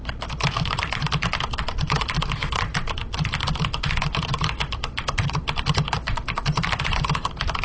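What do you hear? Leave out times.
Continuous fast typing on a Compaq-branded Cherry G80-11800 mechanical keyboard with tactile MX Brown switches and thick PBT keycaps.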